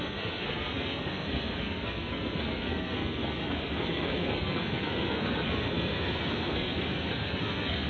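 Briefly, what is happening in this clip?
Freight train cars, tank cars and boxcars, rolling past close by: a steady rumble and rattle of steel wheels on rail, growing gradually louder.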